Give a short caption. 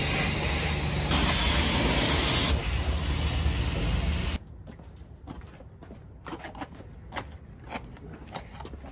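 High-pressure jet-wash spray blasting mud off a vehicle.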